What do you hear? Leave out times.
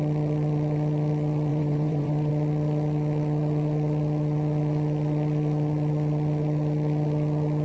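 Steady electrical hum: a low tone with a few higher overtones, unchanging in pitch and level.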